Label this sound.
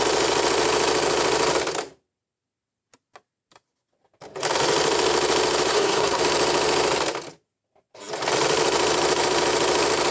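sewing machine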